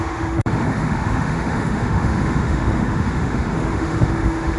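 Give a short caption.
Case IH tractor engine running steadily as it pulls a seed drill through dry, sandy soil, with a steady drone over a dense low rumble.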